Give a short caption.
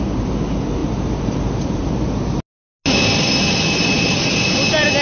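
Steady airliner cabin noise in flight, a loud even rush with no change. After a sudden cut, the whine of jet engines on the apron takes over, with steady high tones.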